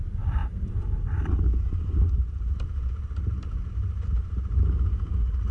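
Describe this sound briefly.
Stels Guepard 850 ATV engine running under load off-road. It rises and falls with the throttle.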